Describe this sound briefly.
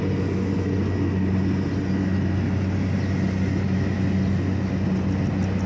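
Engine of a rice harvesting machine running steadily, an even low hum.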